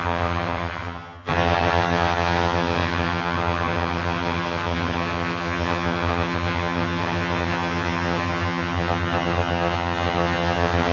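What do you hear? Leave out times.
Diesel switcher locomotive's air horn sounding two long blasts, a chord of several steady tones.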